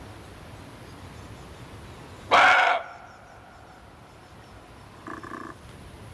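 Muntjac (barking deer) giving one loud, short bark about two seconds in, then a fainter, shorter call near the end, over a steady background hiss.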